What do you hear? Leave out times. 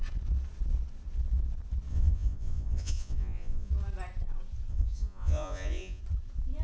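A person's indistinct voice over a heavy low rumble, with scattered clicks and knocks.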